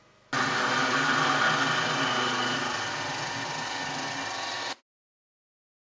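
Sieg X4 Plus CNC milling machine running with its spindle turning, a loud steady machine sound that starts abruptly about half a second in and cuts off suddenly near the five-second mark.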